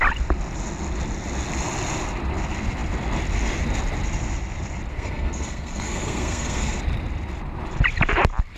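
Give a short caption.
Wind buffeting the camera microphone over rushing water while riding a kitefoil at speed.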